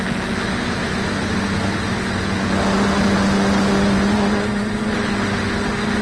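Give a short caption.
DJI F450 quadcopter's brushless motors and propellers buzzing steadily in flight, heard from a camera mounted on the frame.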